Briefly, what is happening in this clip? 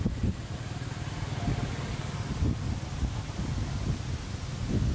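Wind buffeting the microphone: a loud, gusty low rumble with rustling.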